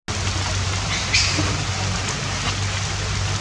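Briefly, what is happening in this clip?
Light rain falling steadily, an even hiss.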